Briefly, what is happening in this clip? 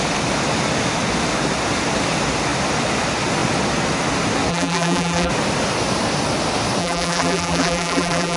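River rushing over rocks in white-water rapids: a steady, unbroken roar of water.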